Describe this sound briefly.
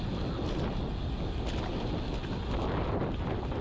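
Steady wind rushing over the microphone of a moving road bike, a loud, even buffeting rumble with no breaks.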